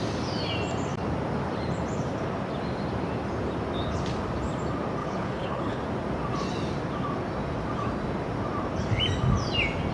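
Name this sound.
river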